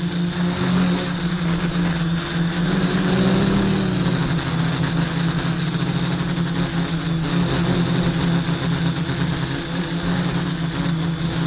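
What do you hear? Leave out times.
Quadcopter's SunnySky 980 kV brushless motors and propellers humming steadily, heard from a camera on the frame.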